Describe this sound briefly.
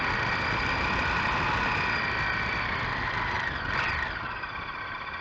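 Honda Varadero XL1000 motorcycle's V-twin engine running under way, its note climbing and falling with the throttle.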